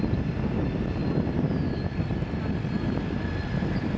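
Reading & Northern diesel-electric locomotive running, its engine a steady low rumble as it moves slowly along the track.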